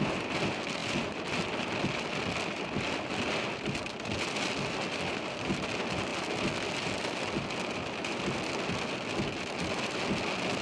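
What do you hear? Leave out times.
Heavy, wind-driven thunderstorm downpour: a steady, dense rush of rain falling on a surface, with countless drops ticking through it.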